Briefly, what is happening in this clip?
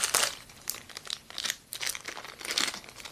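A small clear plastic parts bag crinkling and rustling in the hands as it is opened and the electric brake parts are taken out, in short irregular rustles.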